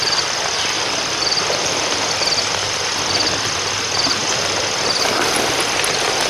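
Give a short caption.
Insects chirping steadily in tall grass.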